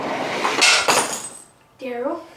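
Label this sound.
tools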